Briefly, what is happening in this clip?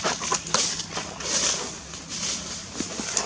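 Dry fallen leaves crunching and rustling in irregular bursts, with a few sharper crackles.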